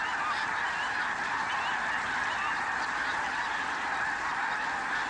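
A huge flock of snow geese calling all at once, a dense, steady din of overlapping honks, as the massed flock takes to the air in alarm.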